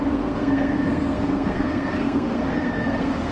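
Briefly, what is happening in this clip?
Pesa Fokstrot low-floor tram running with a steady low hum, heard first from inside the passenger cabin.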